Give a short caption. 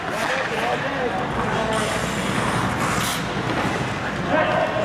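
Ice hockey play in a rink: players' indistinct shouts and calls over a steady echoing din, with scattered sharp clacks and slams of sticks and puck, some against the boards.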